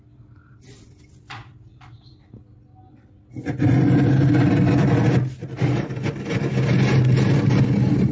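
Rim of a clear drinking glass scraping through thick, flaky freezer frost. A few faint scratches, then a long, loud crunching scrape with one short break partway, which stops shortly before the end.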